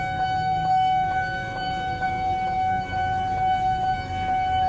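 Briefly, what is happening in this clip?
Railway level-crossing warning alarm ringing with a steady tone.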